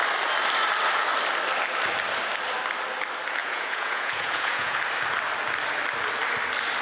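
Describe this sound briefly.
Sports-hall sound during youth basketball free throws.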